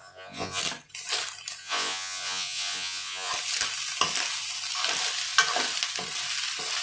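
Fried rice with sour pork sizzling in a white-coated wok on a gas burner while it is stirred and tossed with a metal spoon, the spoon scraping through the rice in repeated strokes. The sizzle comes up about half a second in and then holds steady.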